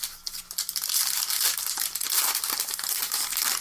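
Foil wrapper of a trading-card pack being torn open and crinkled by hand. It comes in a run of crinkling bursts from about a second in, loudest about a second and a half and two and a half seconds in.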